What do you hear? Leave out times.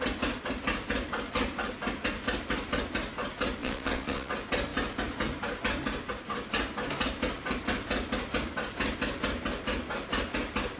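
Two-cylinder John Deere tractor engine idling, its exhaust popping in a steady, even beat.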